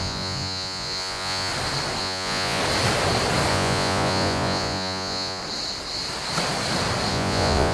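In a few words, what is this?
sea waves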